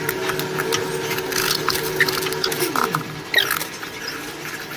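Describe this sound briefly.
Green papaya being cut on a boti, a curved upright kitchen blade: soft scattered taps and scrapes.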